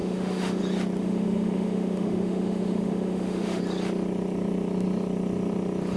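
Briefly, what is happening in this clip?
Small boat's outboard motor running at low trolling speed, a steady unchanging drone carried across the water, with a few faint ticks.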